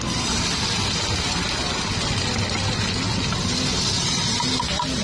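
Steady hiss of batter sizzling in a small frying pan over a gas burner. Near the end come a few short clinks as a metal spatula works the pan.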